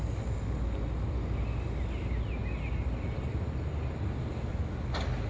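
Steady low outdoor rumble, like wind on the microphone, with a few faint bird chirps about one and a half seconds in and one brief sharp sound about four and a half seconds in.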